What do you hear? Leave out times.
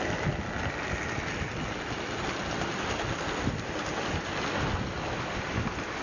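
Tri-ang OO-gauge model Class 8P 'Princess' steam locomotive and its train running on the layout's track: a steady whirr of the electric motor and wheels on the rails.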